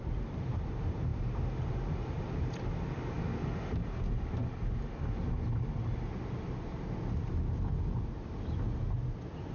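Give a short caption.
Low, steady rumble of a car driving along city streets, heard from inside the cabin: engine and tyre noise, with a few faint clicks.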